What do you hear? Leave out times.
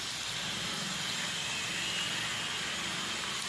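Battered chicken pakoras deep-frying in hot oil in a wok: a steady sizzle and bubbling.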